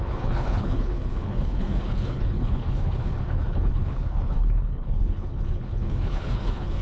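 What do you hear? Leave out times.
A road vehicle driving along: steady low engine and road rumble, with a faint hum and slight rises and falls as it moves through traffic.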